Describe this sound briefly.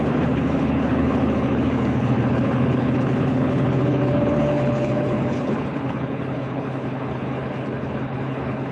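Cummins ISM inline-six diesel of an MCI D4500CL coach, heard from inside the bus, pulling hard under acceleration.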